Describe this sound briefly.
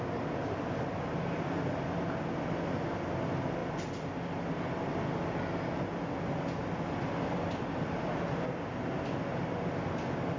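Steady cabin noise inside an APM 100 rubber-tyred people-mover car: an even hum and rush, with a few faint steady tones.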